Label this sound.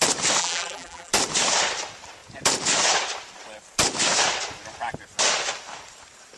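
gunshot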